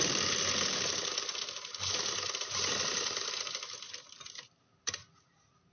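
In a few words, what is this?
sewing machine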